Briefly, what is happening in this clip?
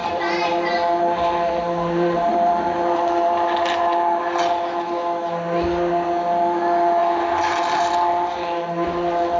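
Electric immersion blender running in a plastic pitcher, mixing chocolate milk powder into cold milk.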